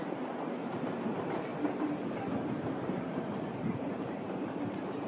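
A train running on the railway tracks below, heard from high above as a steady, even noise with a faint tone in it around the middle.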